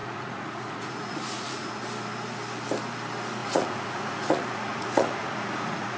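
Kitchen knife chopping through a carrot onto a plastic cutting board: four sharp chops about three quarters of a second apart in the second half, over a steady low hum.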